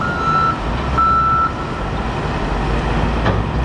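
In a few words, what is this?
wheel loader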